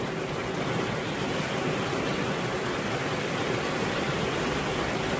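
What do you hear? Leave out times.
Steady rain falling, an even hiss with no separate drops standing out.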